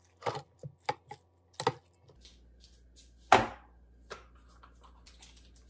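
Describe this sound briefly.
Clicks and knocks from handling an electric rice cooker and its inner pot.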